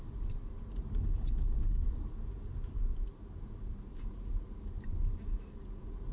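Low, uneven rumble inside a car's cabin, with a few faint clicks over it.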